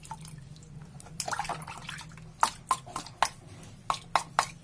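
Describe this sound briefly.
Water dripping and splashing, with irregular small clicks and taps, as the parts of a plastic faucet are cleaned of mineral grit.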